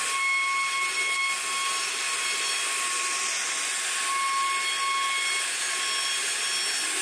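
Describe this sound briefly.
CNC router spindle running with a steady high whine as its bit carves an ornamental relief into a wooden panel, with a constant hiss of cutting.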